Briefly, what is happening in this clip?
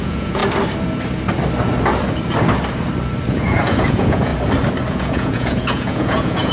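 Kobelco SK200 hydraulic excavator's diesel engine running steadily.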